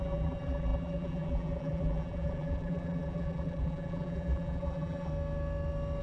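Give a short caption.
Steady cabin noise of a Hummingbird helicopter in cruise flight, heard from inside the cabin: a constant engine and rotor drone with a steady whine on top.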